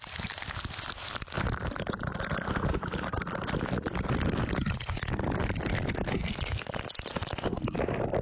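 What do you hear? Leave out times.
Artificial waterfall on a mini golf course, water splashing down over fake rock close to the microphone, loud and uneven.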